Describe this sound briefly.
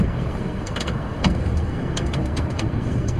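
Low steady hum of a large indoor hall.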